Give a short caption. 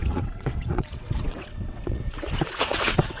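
A young alligator gar thrashing in shallow, muddy water as it is hauled to the bank in a rope noose.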